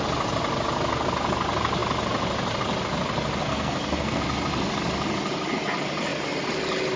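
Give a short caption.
Scania R500 tractor unit's diesel engine idling steadily.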